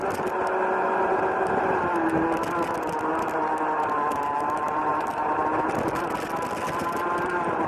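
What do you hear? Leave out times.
Rotax Junior Max 125cc two-stroke kart engine running hard at racing speed.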